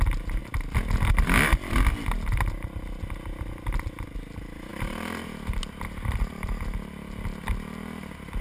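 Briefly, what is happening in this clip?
2001 Yamaha YZ426F four-stroke single-cylinder dirt bike engine revving up and down while riding, heard from a helmet-mounted camera.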